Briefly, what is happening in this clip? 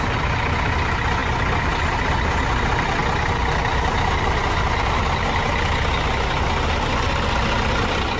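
Diesel intercity coach engines idling close by, a steady low rumble.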